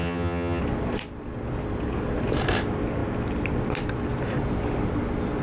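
Small plastic Kre-O building bricks being handled and pressed together: two sharp clicks, one about a second in and one about three and a half seconds in, with a softer plastic scrape between them.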